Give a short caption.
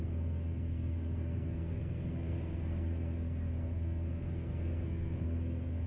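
Piper PA-28's piston engine and propeller droning steadily in flight, holding an even pitch and level.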